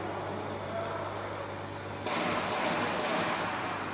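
Steady hum and fan-like rush of a laser cutting machine's fans and motors running. A louder rush of noise comes in about two seconds in and lasts about a second and a half.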